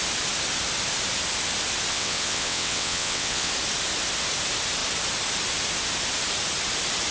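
Steady, even hiss of background noise with no other sound: recording hiss and room tone.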